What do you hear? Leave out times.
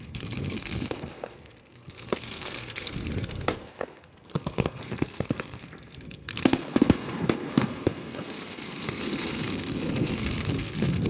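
Aerial fireworks shells launching and bursting: a run of bangs and crackles.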